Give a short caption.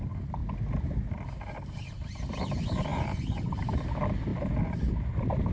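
Wind rumbling on the microphone over water rushing along the hull of a small open boat at sea, with a faint wavering high whine.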